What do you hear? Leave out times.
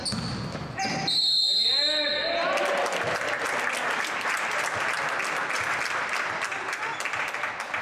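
Basketball game in a sports hall: players and spectators call out while the ball bounces on the court floor.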